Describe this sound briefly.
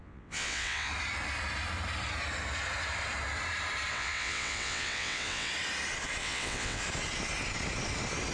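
Steam car-wash machine's steam gun letting out a jet of steam.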